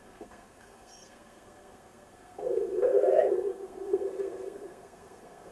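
Pulsed-wave Doppler audio from an ultrasound scanner sampling the portal vein: a low whooshing of continuous, slow venous blood flow that comes in about two and a half seconds in and lasts about two seconds. It is preceded by a brief faint beep from the scanner.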